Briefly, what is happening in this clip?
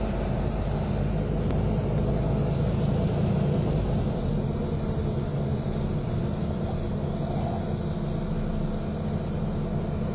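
Double-decker bus's diesel engine running, heard from a seat inside the passenger saloon.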